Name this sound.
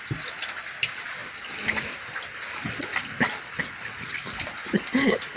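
dog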